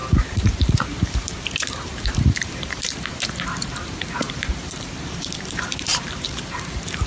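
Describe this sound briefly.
A poodle chewing and biting on a snack: an irregular run of many quick, sharp clicks and crunches of its teeth, with a few duller low thuds.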